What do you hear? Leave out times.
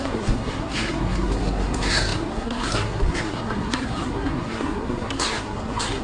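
A beagle crunching and chewing a piece of watermelon.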